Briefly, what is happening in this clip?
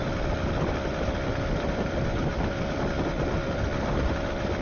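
Small motorized bicycle engine running steadily at cruising speed, its hum holding an even pitch, with wind noise on the microphone.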